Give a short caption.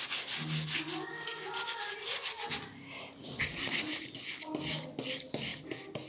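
Brush scrubbing acrylic paint onto a painting's surface in quick, repeated rubbing strokes.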